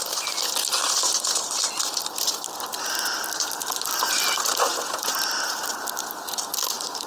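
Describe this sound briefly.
Small finches at a seed feeder: scattered pecking ticks and seed-husk clicks with wings fluttering.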